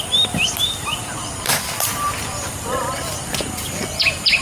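A single sharp crack about one and a half seconds in, the shot of a tranquilliser dart rifle, with a fainter click just after. Birds chirp throughout, with a fast run of repeated bird calls starting near the end.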